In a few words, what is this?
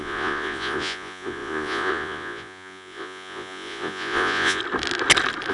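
river rapids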